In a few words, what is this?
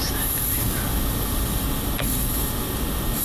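clicks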